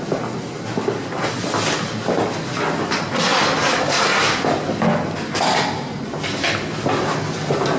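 Footsteps and hand-held camera handling noise as a person walks through empty rooms: a series of irregular taps and rustles, loudest about two and a half to five and a half seconds in.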